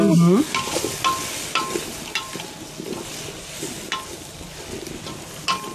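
Chopped vegetables sizzling in a steel kettle hung over a wood fire, stirred by hand, with about six sharp clinks as the stirring tool knocks the pot, each clink ringing briefly.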